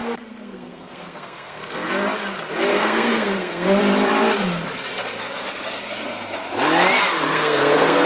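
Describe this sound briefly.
Rally car engines at full throttle on a special stage, their pitch climbing through the gears and dropping sharply on lifts and downshifts. The sound breaks off abruptly a few times as one car gives way to the next.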